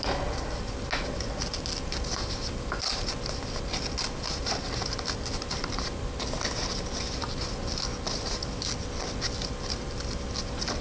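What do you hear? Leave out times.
Printed paper being torn by hand in short, irregular rips and crackles, with the rustle of the paper being handled between tears.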